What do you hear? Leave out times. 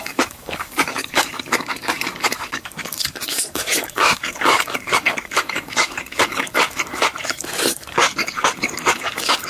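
Close-miked mouth sounds of eating saucy enoki mushrooms: wet slurping and chewing, a dense, irregular run of smacks and clicks.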